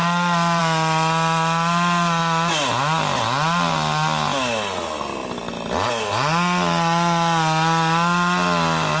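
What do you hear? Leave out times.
Chainsaw cutting through logs, its engine at high revs dipping and recovering again and again as the chain bites into the wood.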